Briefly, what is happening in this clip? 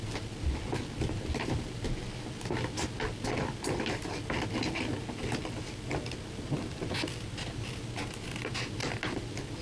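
Scissors cutting into a cardboard toy box and its packaging: irregular snips, clicks and rustles of cardboard and plastic.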